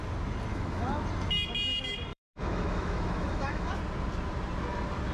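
Busy street traffic with a steady low engine rumble and faint voices. A vehicle horn sounds once, briefly, about one and a half seconds in, and a moment later the sound cuts out completely for a split second before the traffic noise returns.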